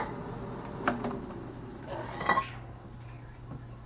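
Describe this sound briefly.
Chefman air fryer's plastic basket drawer being pulled out and pushed back in.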